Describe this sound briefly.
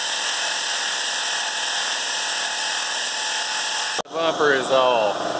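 Pneumatic tools on an air hose, an air ratchet or impact wrench, running in long bursts with a steady hiss while bumper bolts are undone.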